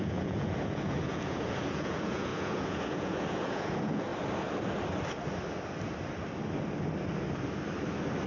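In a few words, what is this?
ocean surf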